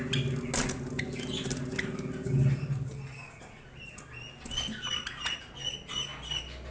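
Silver Java sparrows in a wire cage: a scatter of sharp taps and scratches as they shuffle about, over a low hum that stops about two and a half seconds in, then a quick run of short, high chirps from about four and a half seconds in.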